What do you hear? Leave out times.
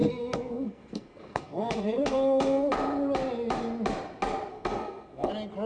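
A man singing long, drawn-out held notes.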